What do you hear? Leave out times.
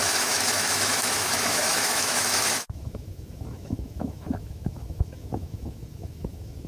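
Kitchen cooking sounds.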